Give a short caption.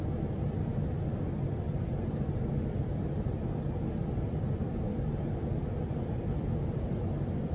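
Cabin noise of an Airbus A350-900 in flight: a steady, low drone of engines and rushing air, heard from a forward seat.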